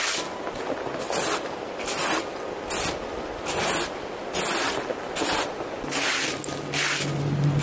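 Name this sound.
broom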